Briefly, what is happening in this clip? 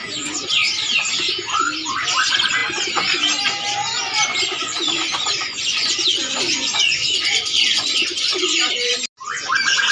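Dense chorus of many caged birds chirping and twittering over one another.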